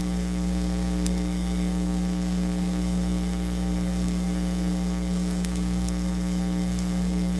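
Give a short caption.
Steady electrical mains hum with a faint buzz and hiss, unchanging throughout, with a few faint clicks.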